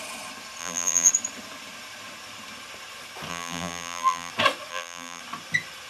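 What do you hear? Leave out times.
Wood lathe running at reduced speed while a drill bit in a hand-held chuck bores into the spinning wooden bead blank.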